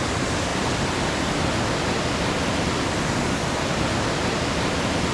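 River rapids rushing steadily over rocks below a footbridge, the river running high with snowmelt.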